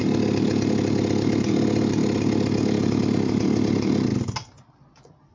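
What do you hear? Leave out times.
Vintage Jonsered 80 two-stroke chainsaw coming out of the cut and dropping to a steady idle.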